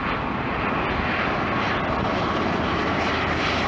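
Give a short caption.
British Airways Airbus A350-1000 on final approach, its Rolls-Royce Trent XWB engines passing low overhead.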